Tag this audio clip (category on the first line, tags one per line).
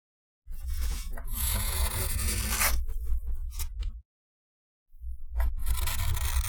Sound effects > Objects / House appliances
arcitecture
chalk
draft
drafting
draw
drawing
line
marker
pencil
scrape
scraping
write
writing